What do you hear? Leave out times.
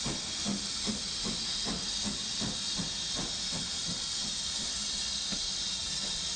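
Steam locomotive hissing steam as it pulls away.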